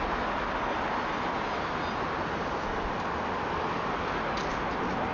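Steady road traffic noise from cars driving across a city square, with a brief faint hiss about four and a half seconds in.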